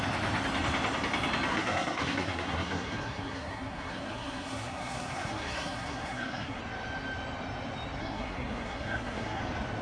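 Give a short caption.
Double-stack intermodal freight cars rolling past at steady speed: a continuous rumble and rattle of steel wheels on rail that swells and fades slowly, with a faint ringing tone from the wheels coming and going.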